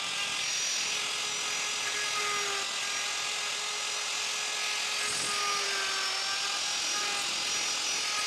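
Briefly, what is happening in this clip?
Handheld electric router running at high speed while its bit carves grooves into a wooden panel.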